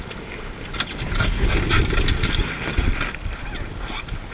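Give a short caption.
Sailing dinghy under way: water washing along the wooden hull and wind on the microphone.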